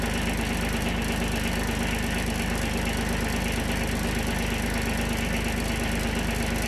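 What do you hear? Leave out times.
Kubota B2320 tractor's three-cylinder diesel engine cold-starting after glow-plug preheat on a 40° day.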